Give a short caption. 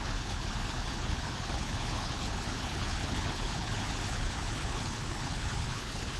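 Stormwater runoff rushing across the beach and spilling over sandbags.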